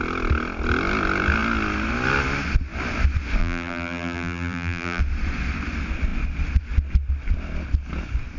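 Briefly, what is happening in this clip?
Yamaha motocross bike's engine revving hard and changing pitch as it is raced over a dirt track, heard from the on-board camera with wind rumbling on the microphone.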